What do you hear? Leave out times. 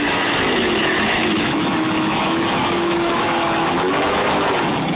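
Pontiac Firebird Trans Am drag car's engine held at high revs during a burnout.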